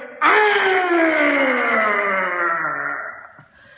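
A man's voice in one long, unbroken shout of about three seconds that slowly falls in pitch and fades away.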